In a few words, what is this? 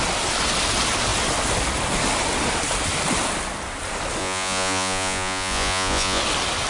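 sea waves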